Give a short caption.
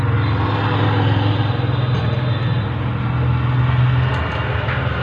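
Steady low engine hum of a running motor vehicle, holding an even pitch.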